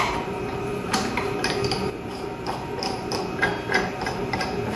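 Light, irregular clicks and taps from a wooden board and tools being handled on a workbench, about eight small knocks spread over a few seconds over a faint steady hum.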